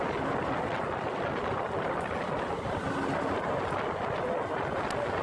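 Steady wind rush buffeting the microphone of a motorcycle riding at speed, with road noise mixed in and no clear engine note standing out.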